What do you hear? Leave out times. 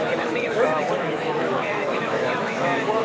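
Many people talking at once in small groups in a large room: a steady babble of overlapping conversation, with no one voice standing out.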